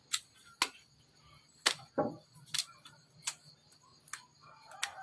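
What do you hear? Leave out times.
Thick cassava peel being stripped from the root by hand: irregular sharp snaps and crackles as the rind breaks and tears away.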